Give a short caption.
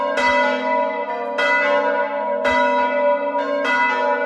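A peal of four hand-rung church bells.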